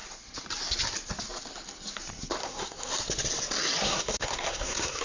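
Cardboard box flaps being pulled open and folded back: irregular scraping and rubbing of cardboard with short knocks, the loudest scrape about three and a half seconds in.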